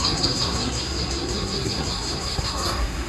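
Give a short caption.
A cricket-like insect trilling faintly.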